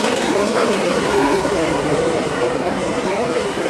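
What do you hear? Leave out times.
Bobcat T770 compact track loader's diesel engine running steadily while it carries a fuel tank.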